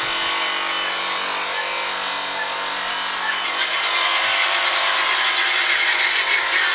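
Corded electric sheep shears running steadily, a motor hum with its overtones and the cutter buzzing as it is pushed through the fleece; the sound grows a little louder and rougher from about four seconds in.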